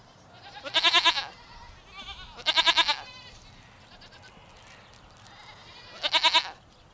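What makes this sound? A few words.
goat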